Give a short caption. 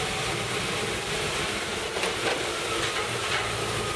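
Honda CB1300's inline-four engine and the motorcycle ahead running slowly in low gear inside an enclosed rail carriage, the rumble ringing off the metal walls.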